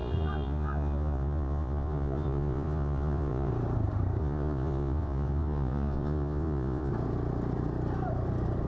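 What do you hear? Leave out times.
A pack of motorcycles running close together with a steady engine rumble, punctuated by horn toots.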